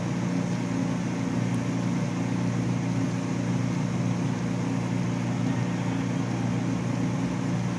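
Steady motor hum that comes on suddenly at the start and holds even throughout.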